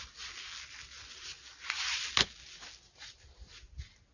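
Cocoyam leaves rustling as they are picked by hand, with two sharp snaps of leaf stalks breaking, one at the start and one about two and a half seconds in.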